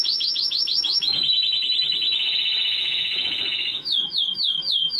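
Timbrado canary singing: a run of fast repeated clear notes, then from about a second in a long rapid rolled trill, then slower falling notes, about three a second, near the end.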